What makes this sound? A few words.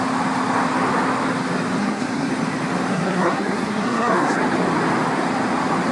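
engine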